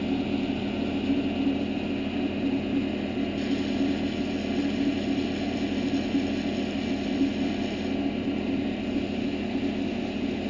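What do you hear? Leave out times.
Wood lathe running steadily, a constant motor hum, while sandpaper is held against the spinning workpiece.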